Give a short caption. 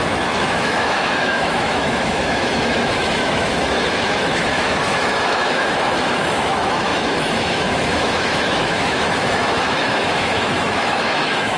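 EP2K electric locomotive and its passenger coaches passing close at speed.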